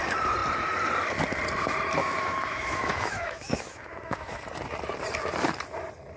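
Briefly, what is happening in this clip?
Redcat Gen 8 RC crawler's electric motor and gearbox whining under load as it drives over loose gravel, with stones crunching and clicking under the tyres.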